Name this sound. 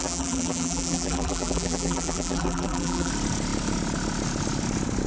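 motorcycle engine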